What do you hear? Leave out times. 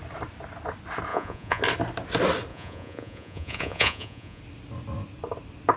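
Small screw cap being twisted off an ink bottle and set down on a desk: a quiet run of little clicks and taps.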